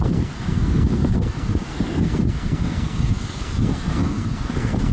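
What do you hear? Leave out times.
Sea wind buffeting the microphone in uneven gusts, a low rumbling noise over the wash of small waves breaking on rocks.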